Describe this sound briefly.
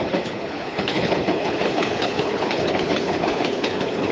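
Yellow JR West 115-series electric multiple unit, two sets coupled, approaching and running past at low speed. The running noise grows slowly.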